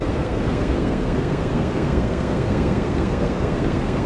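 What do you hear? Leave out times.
Steady rush of whitewater tumbling over boulders in a mountain stream.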